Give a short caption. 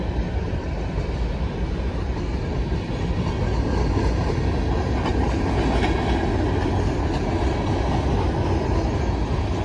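Covered hopper cars of a BNSF grain train rolling past at close range: a steady rumble of steel wheels on rail.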